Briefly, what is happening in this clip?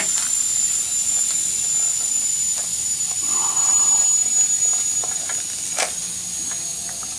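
Air hissing out of a tire through its open valve stem, the Schrader core pulled so the tire goes flat: a thin, high whistling hiss that slowly fades. Small clicks and knocks from handling an air-hose quick-connect coupler.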